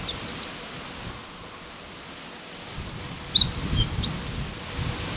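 Ochre-rumped bunting singing: a faint short phrase of high notes just after the start, then a louder phrase of quick, sharp high notes about halfway through.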